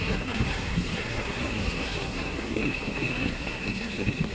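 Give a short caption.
Mountain bike riding down a rough trail: tyres rumbling over the ground and the bike rattling over bumps, with wind on the microphone.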